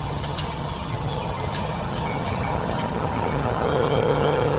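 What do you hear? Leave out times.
Phone ringback tone heard through the speakerphone while an outgoing call waits to be answered: a click.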